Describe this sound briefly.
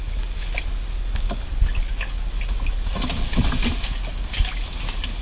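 Scattered small clicks, taps and rustles of ice-fishing rods, reels and tackle being handled.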